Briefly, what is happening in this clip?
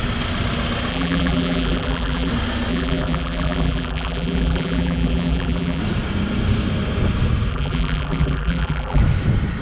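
2013 Case 580N backhoe loader's four-cylinder diesel engine idling steadily.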